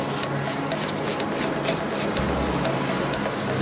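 Hand nail file rasping back and forth over a gel nail, in quick repeated strokes, as the gel structure is shaped and evened with the apex.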